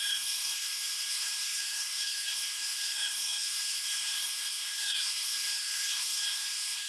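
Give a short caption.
Trim router mounted as the spindle of a homemade CNC machine, running at full speed with a steady high whine over a hiss while its pointed bit engraves into a wooden board.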